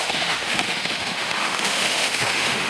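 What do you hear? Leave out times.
A sled loaded with gear dragged over snow, its bottom scraping along with boots crunching in the snow.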